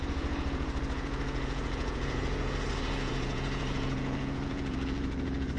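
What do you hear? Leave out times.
Robinson R44 helicopter hovering close to the ground and setting down on its skids: the steady beat of the two-blade main rotor over the hum of its six-cylinder Lycoming piston engine.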